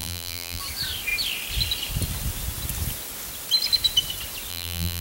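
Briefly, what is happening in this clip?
Birds chirping in three short bouts, over irregular low gusts of wind buffeting the microphone.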